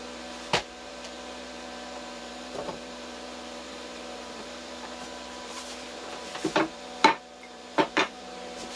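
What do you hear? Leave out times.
Wooden 2x4 boards knocking and clunking against a wooden shelf frame as they are handled and laid across it.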